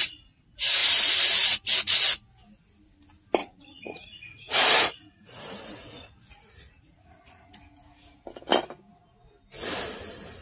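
Short bursts of pressurized spray hissing: several in the first two seconds, another about five seconds in, and a fainter, fading one near the end. Scattered light clicks fall between them. The spraying is part of cleaning the van's parking-brake adjuster parts.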